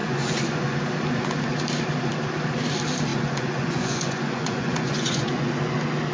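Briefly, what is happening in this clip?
Handheld cone spiralizer cutting a zucchini into ribbons.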